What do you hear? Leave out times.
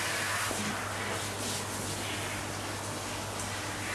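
Handheld shower head spraying water onto a Shetland sheepdog's wet coat: a steady hiss that swells and eases as the spray moves.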